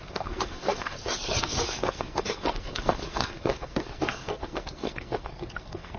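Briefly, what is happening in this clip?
Close-miked eating sounds: chewing and biting food.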